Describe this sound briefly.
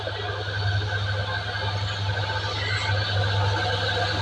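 Diesel locomotive approaching on the line, its engine a steady low drone that grows slightly louder as it nears.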